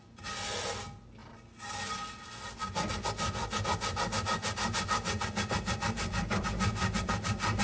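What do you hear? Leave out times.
Coarse salt scrubbed around a cast iron skillet with a green scouring pad: fast, continuous scraping strokes.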